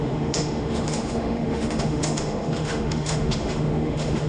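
Crispy fried black bass being pulled apart by hand, its crunchy breading and bones crackling in a string of sharp, irregular clicks.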